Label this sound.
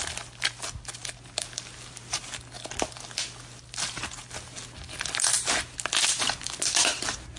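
slime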